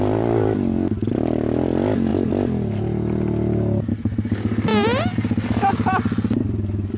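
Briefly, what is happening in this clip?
SSR 125cc pit bike's small single-cylinder engine revving up and down as it is ridden hard over dirt and up a steep dirt hill.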